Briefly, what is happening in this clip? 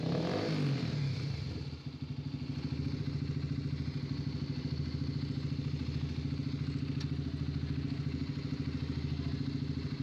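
Honda CBR150R single-cylinder engine running through a DBS Thailand racing exhaust.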